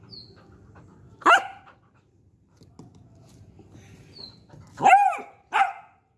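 Beagle puppy barking three times to get someone to play: a sharp bark about one and a half seconds in, then a louder, longer bark that rises and falls in pitch, followed at once by a short one.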